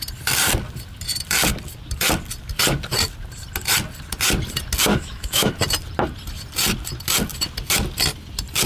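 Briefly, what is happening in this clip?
Cleaver chopping lemongrass stalks on a round wooden chopping board.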